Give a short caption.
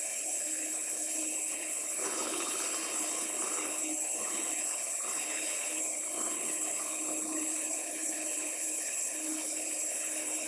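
Miyako electric hand mixer running, its twin wire beaters whisking cake batter in a stainless steel bowl. A steady motor whine with a hiss above it, rising quickly in pitch as it starts up, with a few light knocks of the beaters against the bowl.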